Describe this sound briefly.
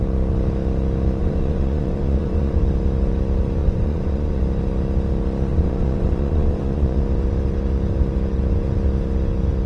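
2012 Triumph Bonneville SE's 865 cc parallel twin running through a British Customs Predator exhaust, heard from a microphone at the exhaust, cruising at a steady pace.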